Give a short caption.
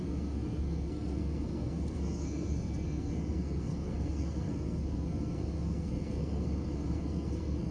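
Steady cabin noise of an Airbus A321-231 in level flight, heard inside the cabin beside the wing. The airflow and its IAE V2500 turbofan engines blend into an even low rumble.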